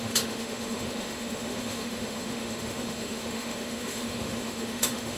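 A steady, low mechanical hum, like a small motor running, with two short clicks, one about half a second in and one near the end.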